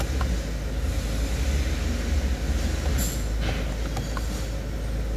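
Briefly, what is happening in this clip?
2012 Ford Focus 2.0-litre four-cylinder turbodiesel idling steadily, a low rumble heard from inside the cabin, with a few light clicks over it.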